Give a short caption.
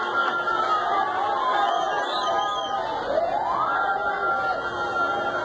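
A siren wailing over a crowd's many raised voices.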